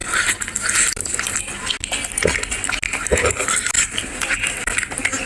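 Fingers tearing apart grilled chicken on a ceramic plate: many small wet clicks and crackles of skin and meat pulling apart, with a thump about two seconds in.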